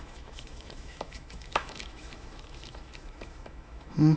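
A few faint clicks and taps, as of a power tool being handled and set down, then a short hummed, voice-like sound near the end.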